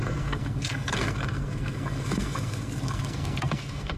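A boat's motor running steadily with a low hum. There are a few short knocks or splashes over it, the last ones near the end as a hooked king salmon thrashes at the surface beside the landing net.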